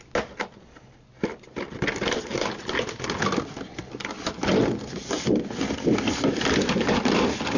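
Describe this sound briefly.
A cardboard toy box being opened and its packaging handled: tearing and rustling cardboard, irregular and stop-start, with a few brief lulls.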